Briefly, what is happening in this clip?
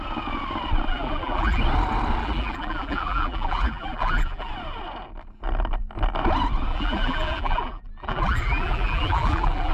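RC car heard from its onboard camera while driven hard on dirt: the motor and drivetrain whine rising and falling quickly with the throttle, over steady rushing wind and dirt noise.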